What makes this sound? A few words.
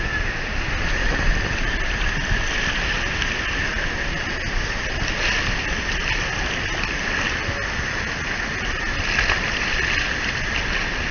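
creek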